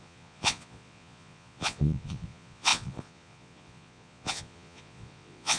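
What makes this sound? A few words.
ferro rod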